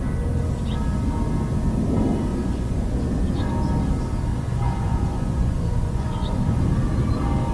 Venice, Italy - campane-glocken-bells
mittagsglocken am dorsoduro/ campane di mezziogiorna a dorsoduro / bells at noon